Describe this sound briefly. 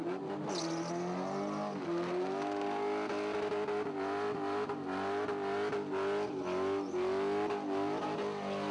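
VT SS Commodore's LS1 V8 held at high revs in a burnout, the spinning rear tyres screeching.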